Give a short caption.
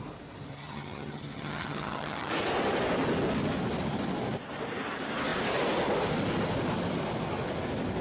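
Jet aircraft engines running at full power for catapult launches off a carrier deck.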